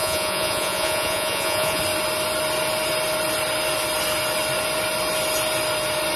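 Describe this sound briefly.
Portable upholstery extractor (spot cleaner) running steadily with a constant whine, its nozzle sucking dirty cleaning solution out of a cloth car seat.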